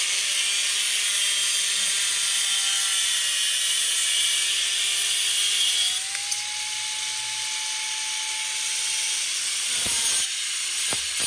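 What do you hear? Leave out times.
Handheld angle grinder cutting a steel strip.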